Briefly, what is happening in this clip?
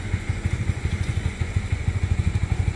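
A small hatchback's engine running as the car pulls away, its hum slowly fading.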